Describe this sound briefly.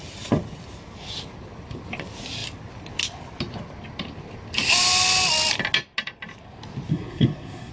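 Power drill running in short runs, driving screws into the wooden parts of a home-made rigid heddle loom.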